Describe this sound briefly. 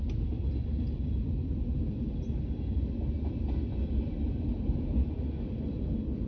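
Norfolk Southern freight train rolling steadily past: a continuous low rumble of tank cars, covered hoppers and boxcars on the rails, heard from inside a car.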